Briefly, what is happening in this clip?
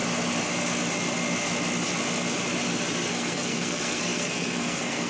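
Outdoor central air-conditioner condenser unit running: a steady low hum under the even rush of its fan.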